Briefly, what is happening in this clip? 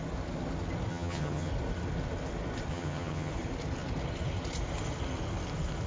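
Riding noise from an Aventon Aventure 2 fat-tire e-bike: wind on the microphone and the tyres rolling make a steady low rumble, with a few faint ticks.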